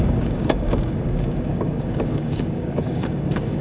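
Steady low rumble of a vehicle, with scattered sharp ticks of raindrops striking the car.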